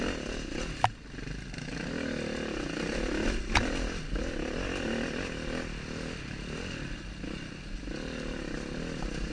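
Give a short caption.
KTM dirt bike engine running hard and revving up and down as the bike picks its way up a rocky trail. A few sharp knocks come from the bike striking stones.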